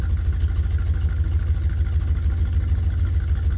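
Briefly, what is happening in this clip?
1986 Chevy G30 motorhome's V8 engine idling steadily with an even exhaust pulse, still warming up after a cold start.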